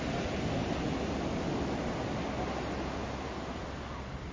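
Waves breaking in the shallows and washing up the sand: a loud, steady rush that eases slowly toward the end.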